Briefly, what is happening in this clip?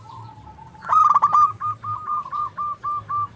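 Zebra dove (perkutut) singing.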